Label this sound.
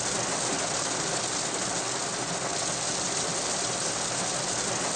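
rain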